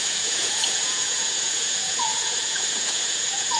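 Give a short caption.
Forest ambience of insects droning steadily on one high tone, over an even hiss.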